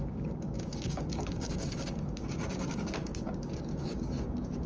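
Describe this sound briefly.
Pen nib scratching on paper in short drawing strokes.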